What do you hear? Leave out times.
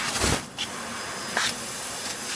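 Fiber laser cutting machine cutting sheet metal: a steady high hiss from the cutting head's gas jet as the beam cuts and throws sparks.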